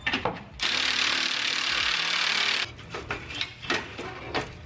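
Milwaukee cordless ratchet running on an exhaust bolt for about two seconds, starting about a second in. Sharp clicks and knocks of the tool against the fitting come before and after the run.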